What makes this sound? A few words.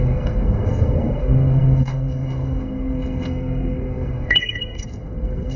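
vending machine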